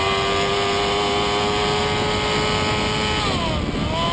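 Superbike engine at high revs, heard from the bike. Its note holds steady and climbs slowly, then dips sharply about three and a half seconds in and rises again.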